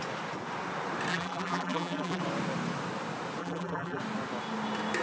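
Steady roadside traffic noise, with a few faint light clinks.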